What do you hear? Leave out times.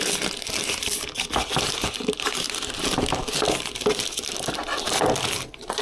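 Plastic bag and tissue-paper packaging crinkling and rustling as it is handled, with several sharper crackles.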